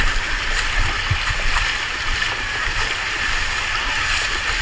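Rushing river water heard from a raft, a steady hiss of flowing whitewater, over a low rumble with a few dull thuds.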